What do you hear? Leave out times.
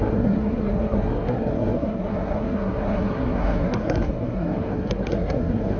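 Steady rush of wind on the microphone and road noise during a fast downhill descent.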